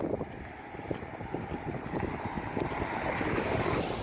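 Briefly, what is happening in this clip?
Wind buffeting the microphone in low fluttering rumbles over outdoor street noise.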